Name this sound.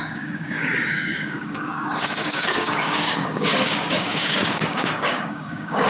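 cattle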